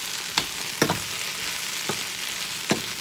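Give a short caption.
Zucchini and ground meat sautéing in a stainless steel skillet: a steady frying sizzle while a slotted spatula stirs the pan, with several sharp clinks of the spatula against the metal.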